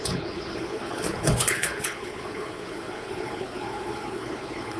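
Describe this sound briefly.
Steady whir of the cooling fans and air conditioning running in a cell site equipment shelter.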